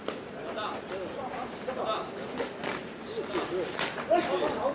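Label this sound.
boxing crowd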